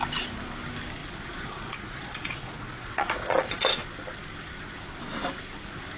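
Tableware clinking: a few scattered light knocks of glass or dishes, the loudest cluster about three and a half seconds in, over small liquid sounds.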